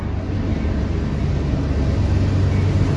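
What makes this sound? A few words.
train horn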